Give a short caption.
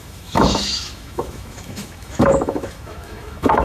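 Goats bleating: about half a dozen separate calls.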